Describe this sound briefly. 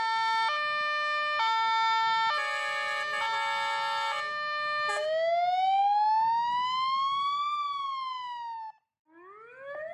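Fire engine sirens cycling through their tones.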